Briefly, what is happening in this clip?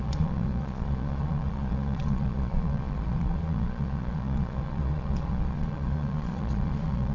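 A steady low background rumble, with a few faint light clicks from small plastic throttle parts being handled with a screwdriver.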